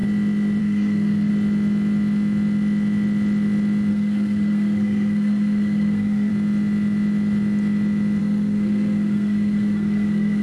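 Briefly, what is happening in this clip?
Boeing 767-300 cabin heard from a window seat by the wing: the turbofan engines drone steadily at climb power just after takeoff, with a strong low hum and a faint high whine over the rushing noise.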